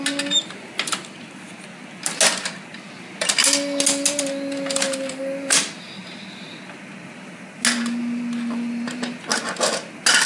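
Plastic clicking and clattering as a toy MAN garbage truck's bin lifter and toy wheelie bins are worked by hand, in quick irregular clusters. Three times a steady hum sounds for about two seconds, the last one lower.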